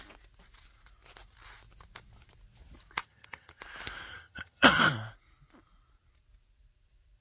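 Soft rustling and light ticks of a kitten moving over bedding, then, about four and a half seconds in, a short loud vocal sound falling in pitch from a person close to the microphone.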